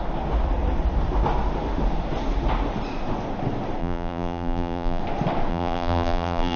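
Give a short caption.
Railway station ambience: a steady, noisy rumble with a few faint knocks from people walking.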